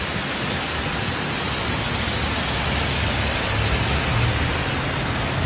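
Steady rain with cars driving along a wet street, their tyres hissing on the water. A low rumble swells about halfway through.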